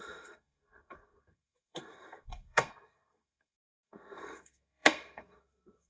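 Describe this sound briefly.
Intermittent rustling and scraping from hands fitting plastic battery-tray parts in a car's engine bay.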